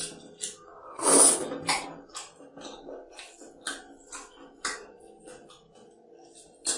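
Rice and fish curry being mixed by hand on a plate: wet squishing and fingers clicking against the plate, with mouth sounds of eating. A short loud rush of breath-like noise comes about a second in, and a quick cluster of clicks near the end.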